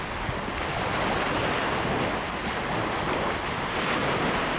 湖下海堤, Jinning Township - the waves and wind
sound of the waves, Crowing sound
Zoom H2n MS+XY